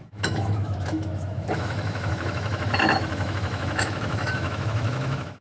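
Workshop sounds of metal parts being handled: a few sharp metallic clinks over a steady, rapid mechanical whirr.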